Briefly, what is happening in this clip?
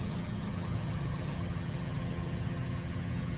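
CSX freight train passing overhead on a railway bridge.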